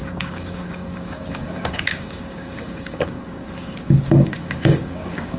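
Light plastic clicks as the battery latch of a Sony VAIO S laptop is worked and the battery pack is pulled out, followed by two louder knocks about half a second apart near the end as the battery is handled.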